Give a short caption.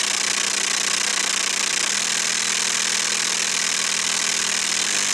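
Neljet high-frequency pulsed spray nozzle spraying mist.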